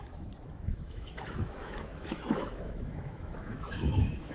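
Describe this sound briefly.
Small waves washing at the water's edge with wind on the microphone, and a few brief splashes as a cast net is worked through the shallows.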